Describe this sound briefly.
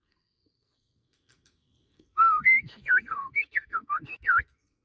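A bird singing.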